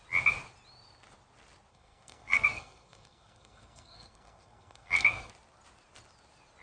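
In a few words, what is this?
frog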